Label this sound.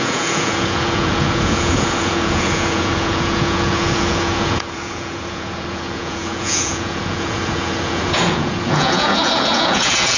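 tractor engine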